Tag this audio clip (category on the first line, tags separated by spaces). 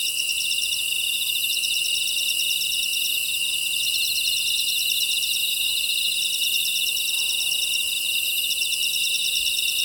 Soundscapes > Nature
ambience crickets field-recording insects korea night rural summer yeongdong